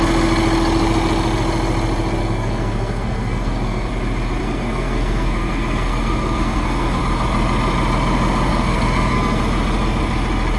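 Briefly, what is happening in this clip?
John Deere tractor's diesel engine idling steadily.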